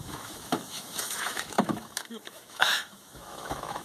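Handling noise of someone opening a Datsun 720 pickup's door and climbing into the cab: scattered clicks, knocks and rustles, with a short hiss about three seconds in. The engine is not running.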